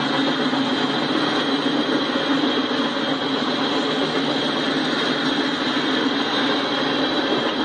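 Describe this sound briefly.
Freight train boxcars and tank cars rolling steadily past, a continuous noise of wheels on rail.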